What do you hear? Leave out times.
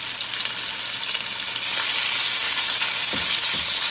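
Chicken tenders sizzling in hot oil in a nonstick pan.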